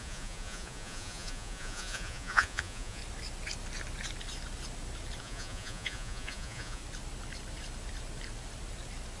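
Raccoon chewing an apple: a scattered run of small crunching and smacking clicks, with one louder crunch about two and a half seconds in.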